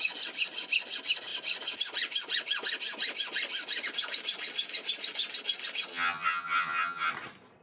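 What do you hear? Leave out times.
Hacksaw blade cutting through a piece of antler clamped in a bench vise, in rapid back-and-forth strokes.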